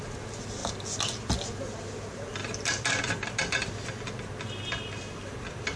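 Irregular light clicks and taps of small tools being handled on a workbench, over a steady low electrical hum, with a brief faint high whine about four and a half seconds in.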